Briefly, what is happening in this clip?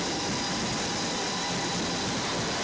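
A dense barrage of fireworks bursts, picked up by a phone microphone, blurring into one steady loud roar with no separate bangs.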